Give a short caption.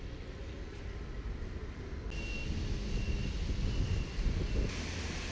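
Street traffic on rain-wet roads, with wind buffeting the microphone as a heavy low rumble. The sound shifts abruptly a few times where the shots change.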